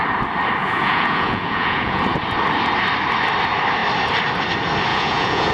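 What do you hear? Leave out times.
Jet engines of a four-engined Boeing 747 landing: a loud rush with a whine that slowly eases as it slows down.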